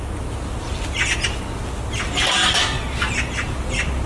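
Small birds chirping in short, scattered high calls over a low steady background rumble, with one louder, harsher sound about two and a half seconds in.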